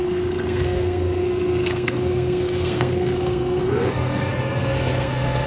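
Kayak's electric thruster motor running with a steady whine, which glides up to a higher pitch about three and a half seconds in as the motor speeds up.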